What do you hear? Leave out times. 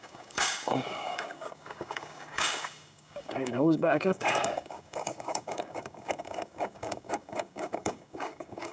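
Plastic air-intake parts being handled and pressed into place: scattered clicks, scrapes and rattles of the airbox lid and intake tube being refitted over the air filter.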